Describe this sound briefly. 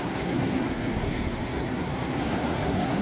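Sea surf breaking and washing up a sandy beach: a steady rush of waves.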